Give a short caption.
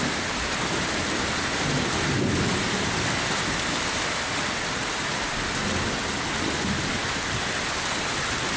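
Heavy rain pouring steadily in a thunderstorm.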